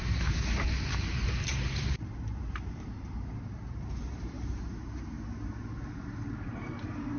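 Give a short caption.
Steady low rumble of a motor vehicle running.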